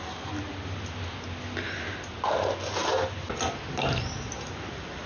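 Mostly near silence, with a few faint clicks and scrapes between about two and three and a half seconds in: a spoon stirring and lifting melted jaggery syrup in a steel pot.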